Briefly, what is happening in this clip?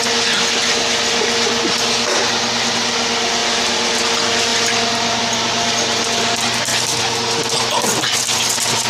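Two small dogs playing and scuffling.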